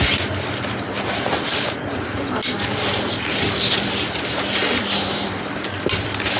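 Steam iron gliding over thin lining fabric while hands smooth and shift the pieces, a soft rustle. A few sharp clacks break in: about two and a half seconds in, about five and a half seconds in, and twice in quick succession near the end.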